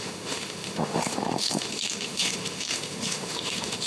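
Chihuahua crunching and chewing a potato chip: a run of irregular sharp crunches, thickest about a second in, with the loudest about two seconds in.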